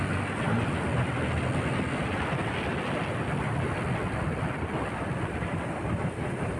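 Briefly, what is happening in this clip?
Steady rush of wind and engine noise from travelling along a road at riding speed.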